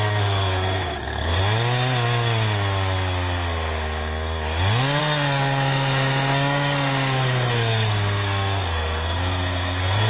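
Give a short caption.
Gas chainsaw cutting through a large log round.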